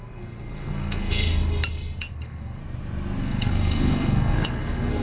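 Sharp metallic clicks and clinks of a box spanner on the crankshaft nut while the magneto flywheel with its starter sprocket is tightened down by hand. A low drone builds up behind it.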